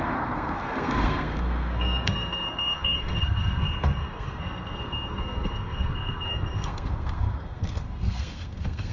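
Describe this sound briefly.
Wind rumble on the microphone and road noise during a bicycle ride, broken by sharp knocks and rattles.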